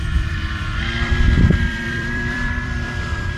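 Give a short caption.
Electric motor and propeller of a Dynam C-188 Air Tractor RC plane in flight at a distance.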